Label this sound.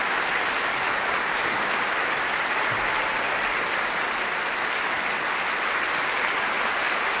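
applause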